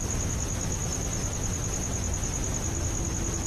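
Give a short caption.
A cricket trilling steadily: one unbroken, high-pitched, rapidly pulsing buzz, over a faint low background rumble.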